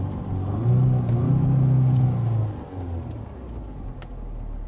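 Audi A4's 1.8-litre four-cylinder petrol engine running smoothly, heard from inside the cabin. The engine note rises and gets louder from about one to three seconds in, then settles back to a steady idle. No misfire now that the faulty ignition coil has been replaced.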